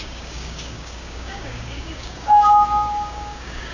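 Windows 7 system alert chime for a warning dialog: a short two-tone ding from the computer about two and a half seconds in, ringing for about a second.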